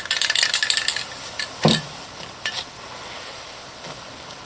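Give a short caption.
Aerosol spray paint can sprayed in about ten short, separate puffs.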